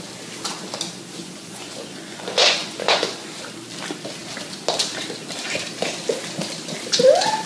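A few faint taps and clicks from small feet and dog claws on a hardwood floor, then near the end a dog whimpering in high notes that rise and fall, begging for food.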